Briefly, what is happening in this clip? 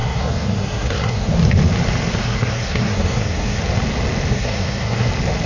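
Steady low night-time rumble of distant surroundings.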